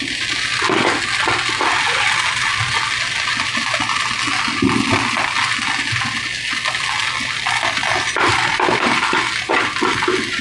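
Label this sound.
cheese sprinkling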